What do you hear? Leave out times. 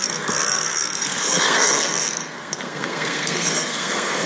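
Spinning reel being wound on a lure retrieve, its gears giving a fine whirring rattle in short spells. Small waves wash around the groyne in slow swells underneath.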